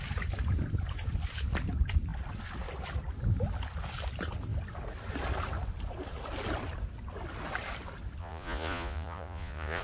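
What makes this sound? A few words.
wading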